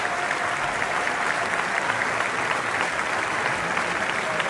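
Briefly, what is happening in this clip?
Steady audience applause: a dense patter of many hands clapping.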